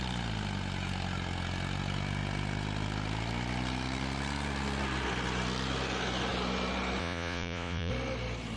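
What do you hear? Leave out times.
Diesel farm tractor engine running under load as it pulls a trailer heaped with mud.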